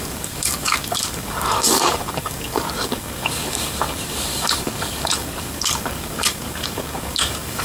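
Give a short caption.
Close-miked eating: tortilla chips dipped in chili being bitten and chewed, crunching, with many sharp wet mouth clicks and lip smacks and a few longer wet mouth sounds.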